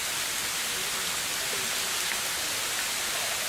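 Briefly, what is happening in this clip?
Steady hiss, strongest in the high range.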